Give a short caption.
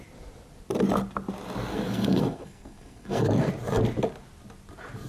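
Metal pump bearing housing being turned and set upright on a workbench: faint scraping and handling knocks.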